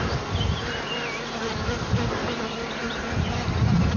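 A faint, steady buzzing hum, with low rumbles on the microphone near the start and again near the end.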